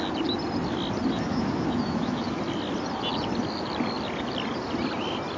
Kirkby Stephen, UK - Lapwings and Skylarks
Sunny mid-May afternoon on Smardale Fell. Handheld Telinga into SD MixPre 10T.
North West England, England, United Kingdom, 18 May, ~16:00